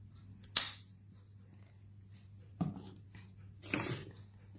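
A metal spatula clinking against a small glass mixing bowl, with a few light knocks of bottles and jars being set down on a table. The sharpest clink, with a short ring, comes about half a second in.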